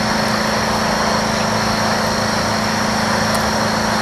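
A steady low machine hum over constant background noise, with no breaks or changes.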